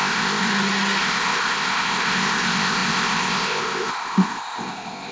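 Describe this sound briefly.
Corded electric drill running at high speed, drilling holes in a plastic plant pot.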